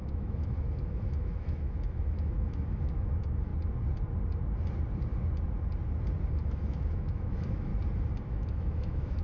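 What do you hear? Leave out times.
Steady low rumble of road and wind noise inside a car's cabin while it drives along a highway.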